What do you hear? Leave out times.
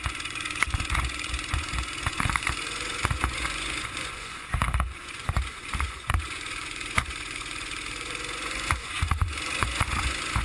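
Go-kart engine running at full race pace, its pitch rising and falling with the throttle through the corners, with heavy wind buffeting the onboard microphone in irregular low thumps.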